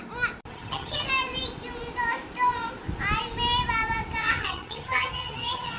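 A young girl talking in a high voice, in short phrases.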